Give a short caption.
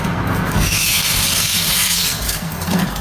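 Black plastic protective strip being peeled and pulled out from around a stainless steel sink, crinkling and rustling in two long stretches.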